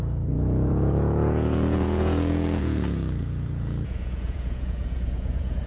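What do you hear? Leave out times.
2022 Harley-Davidson Road Glide Special's Milwaukee-Eight 114 V-twin on its stock exhaust, accelerating away through the gears.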